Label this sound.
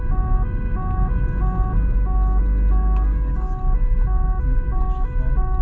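police siren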